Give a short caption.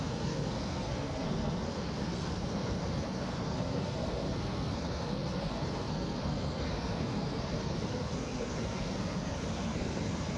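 Muddy flash floodwater from a cloudburst rushing in a torrent over a road, a steady, unbroken rush of water.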